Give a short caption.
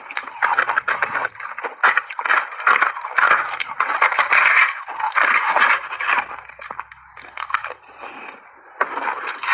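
Crunchy shaved ice with milk powder being chewed, heard close up through a lapel microphone: a dense, irregular run of crisp crunches and cracks that keeps going with the chewing.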